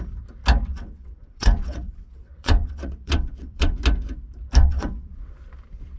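Mechanical station-preset push buttons on a 1960s Motorola TM525A AM car radio being pressed one after another: about eight sharp clacks, roughly one every half second to a second.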